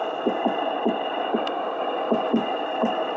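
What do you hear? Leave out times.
Great spotted woodpecker pecking at dead wood.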